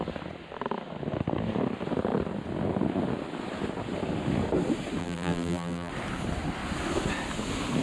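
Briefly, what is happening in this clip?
Wind rushing over the camera microphone as a snowboard slides down a snowy slope, with the board scraping over the snow. The rushing noise rises and falls throughout.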